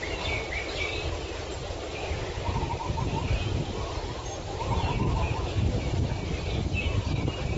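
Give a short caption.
Several birds chirping and calling.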